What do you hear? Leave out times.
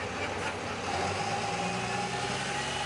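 A motor vehicle engine running close by amid street noise.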